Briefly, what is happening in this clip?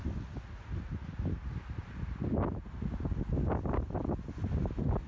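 Gusty wind buffeting the microphone in loud, irregular gusts that cover any other sound.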